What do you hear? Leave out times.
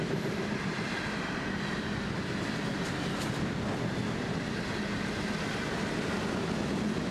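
Freight cars of a long CSX train (boxcars and covered hoppers) rolling past at close range, with the steady noise of steel wheels on rail.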